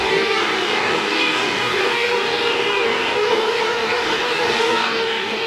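600cc micro-sprint race cars running hard around a dirt oval: their motorcycle-type engines make a steady, distant, high drone.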